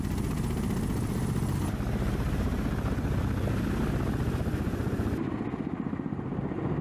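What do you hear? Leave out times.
Kamov Ka-52 attack helicopters running, their coaxial rotors beating steadily.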